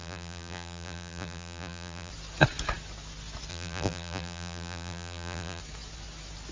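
Hiss and crackle of a worn old film soundtrack over a low steady hum, with a few sharp knocks around two and a half to three and a half seconds in.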